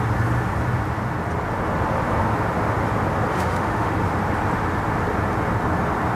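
Steady low background rumble with a faint hum, and a brief faint rising chirp about three and a half seconds in.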